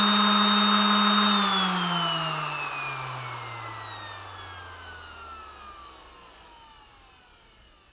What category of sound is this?
Sound effects > Objects / House appliances